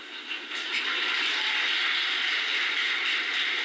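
Audience applauding, a dense steady clapping that swells about a second in and holds.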